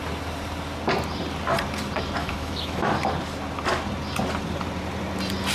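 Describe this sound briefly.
Cordless drill driving a screw through a plastic plug and dimpled drainage membrane into the tie of an ICF block. Scattered clicks and ticks.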